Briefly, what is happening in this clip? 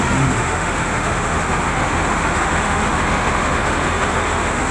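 Idling engine of a Ford CF8000 paint-stripe truck, a steady running noise.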